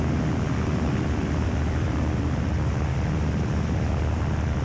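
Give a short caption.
Piper Super Cub floatplane's engine and propeller running steadily in flight, heard from a camera mounted outside on the airframe.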